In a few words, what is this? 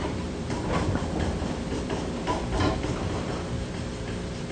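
cleaning rod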